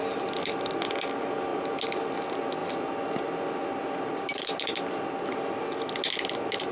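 Small plastic model-kit parts being handled and pressed together by hand, giving irregular clusters of sharp little clicks. A faint steady hum runs underneath.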